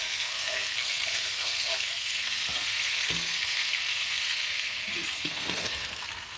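Butter sizzling and frothing as it melts with crushed cardamom in a non-stick pan, stirred with a silicone spatula. The sizzle is a steady hiss that dies down near the end.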